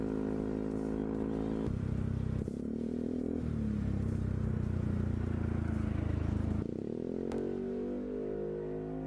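Yamaha Zuma 125 scooter's single-cylinder four-stroke engine running while riding, its pitch steady at first, then jumping abruptly about one and a half seconds in and again about six and a half seconds in, and wavering up and down near the end as the throttle changes.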